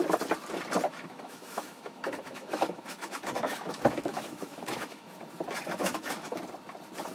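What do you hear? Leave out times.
Cat litter being scooped in a plastic litter box and a plastic bag rustling, with many small clicks, scrapes and scratches.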